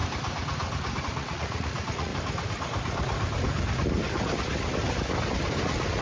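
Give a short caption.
Single-cylinder diesel engine of a công nông farm tractor-truck chugging steadily as it hauls a full load of sand.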